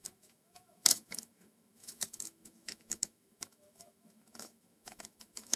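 Self-adhesive aluminium foil tape crinkling in scattered small clicks and crackles as fingers stretch it and press it onto a lure body, the sharpest crackle about half a second in.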